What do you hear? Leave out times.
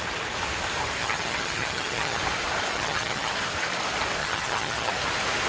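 Heavy rain falling steadily, with rainwater gushing from a gutter downspout onto flooded ground.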